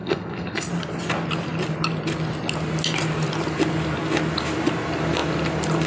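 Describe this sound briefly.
Close-up chewing of a mouthful of boiled sweet potato leaves with sambal: soft wet mouth sounds and small irregular clicks.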